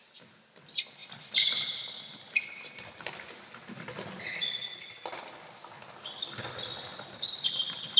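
Players' trainers squeaking on a sports-hall floor during indoor football, several short high squeaks, with the ball being kicked and bounced and footfalls thudding, all echoing in the large hall.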